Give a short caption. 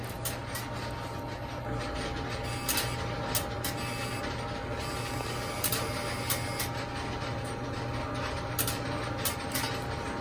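Steady hum of a telephone switching equipment room.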